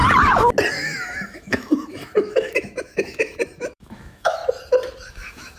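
A loud splash as a dog plunges into a swimming pool, with a voice crying out over it. After a sudden cut, a person laughs and giggles in short bursts.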